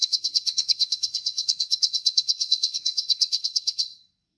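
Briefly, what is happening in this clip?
Long 'cililin' bird trill.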